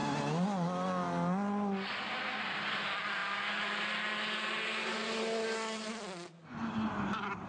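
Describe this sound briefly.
Rally cars at full speed on a stage, turbocharged engines revving hard. The engine note climbs and drops with quick gear changes.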